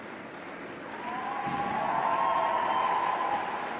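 Audience applauding in an ice rink, growing louder from about a second in and peaking around two to three seconds, with a held higher-pitched sound, likely cheering, over it.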